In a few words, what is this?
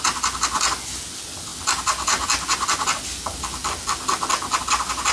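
scratch-off ticket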